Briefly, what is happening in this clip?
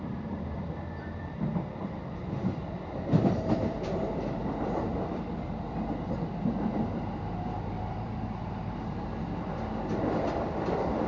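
Electric train pulling away and gathering speed, heard from inside the carriage.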